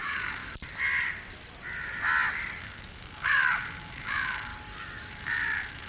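Crows cawing, a run of short harsh caws about one or two a second.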